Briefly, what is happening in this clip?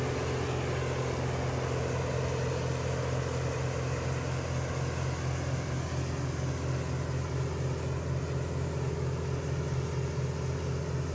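Claas Dominator 98 SL combine harvester running under load while cutting and threshing wheat: a steady deep engine drone with a fast, regular pulsing.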